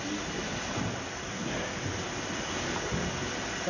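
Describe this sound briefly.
Steady hiss and rumble of brewhouse machinery, an even noise that holds at one level throughout.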